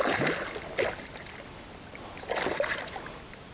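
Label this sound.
fish splashing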